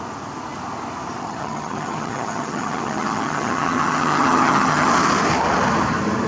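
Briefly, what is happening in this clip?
A motor vehicle driving past.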